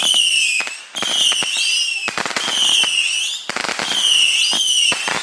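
A volley of whistling fireworks: about five shrill whistles, about a second apart, each falling slightly in pitch and ending in sharp bangs.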